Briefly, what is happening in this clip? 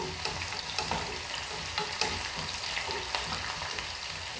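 Sliced shallots sizzling as they fry in hot coconut oil with popped mustard seeds, stirred with a wooden spoon. The sizzle is loudest as the shallots go in and slowly dies down, with scattered small clicks.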